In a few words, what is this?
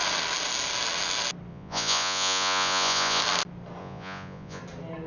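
MIG welder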